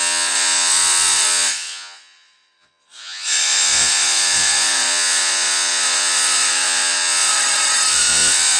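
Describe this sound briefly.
Makita 18V brushless metal-cutting circular saw (XSC04Z) running and cutting steel with a carbide blade.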